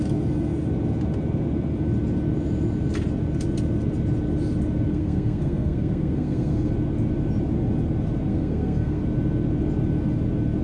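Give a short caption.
Steady cabin drone of an Airbus A330-900neo climbing after takeoff: the Rolls-Royce Trent 7000 engines and the rush of air along the fuselage, with a steady hum running through it.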